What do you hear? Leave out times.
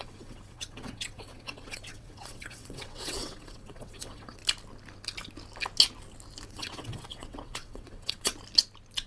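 Two people biting and chewing crispy fried chicken close to the microphone: a steady run of irregular crunches and mouth clicks, a few of them sharper and louder.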